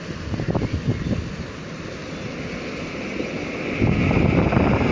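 Wind buffeting the microphone in uneven gusts, turning into a louder, steadier rushing about four seconds in.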